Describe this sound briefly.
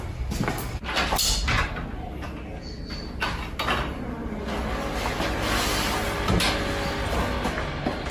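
A string of knocks and bumps.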